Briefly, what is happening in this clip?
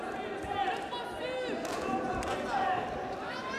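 Wrestling-hall ambience: a constant murmur of voices.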